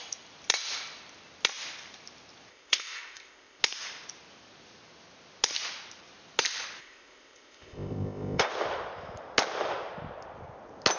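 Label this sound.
pistol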